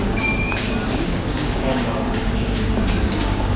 cologne, poll, rolshover str., baumarkt
mittags im baumarkt, das kassenpiepsen, werbebotschaften mittels kleinstmonitoren, hintergrundsmusiken, fachtalk und farbanrührung mit spezial maschine
soundmap nrw - social ambiences - sound in public spaces - in & outdoor nearfield recordings